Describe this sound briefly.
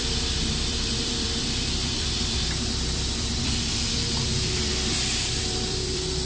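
Pulp-moulding shoe-tree forming press working.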